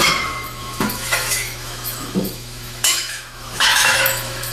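Scattered metallic clinks and knocks, about half a dozen, irregularly spaced.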